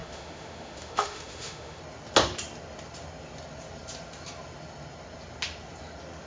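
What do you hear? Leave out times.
Kitchen handling noises: about half a dozen short, sharp knocks and clicks, spaced irregularly, as things are moved about at the counter and cupboard, over a faint steady background hum.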